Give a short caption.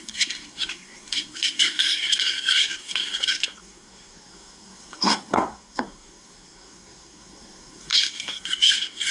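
A small brush working grease out of a can and scrubbing it onto the metal tube of a VW Beetle pedal cluster: two runs of short, scratchy brush strokes.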